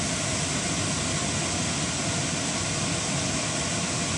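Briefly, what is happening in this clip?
Horizon paper-waste vacuum running steadily on three-phase power: an electric blower with a loud, even rush of air over a low motor hum.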